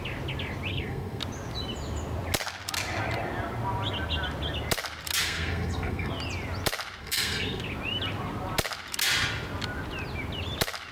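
Umarex H&K USP CO2 airsoft pistol fired five times, one sharp pop about every two seconds. Each pop is followed within half a second by a softer, noisier rattle.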